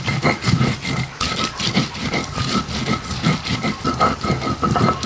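Stone pestle ground back and forth over fresh red chillies on a flat stone grinding slab, a rhythmic gritty scraping and crushing at about three strokes a second.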